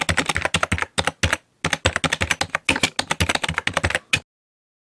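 Rapid keystrokes of typing on a computer keyboard, about eight clicks a second with a few brief pauses, stopping abruptly about four seconds in.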